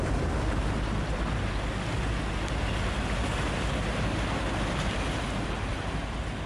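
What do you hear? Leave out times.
Harbour ambience dominated by wind buffeting the microphone, with a low rumble underneath.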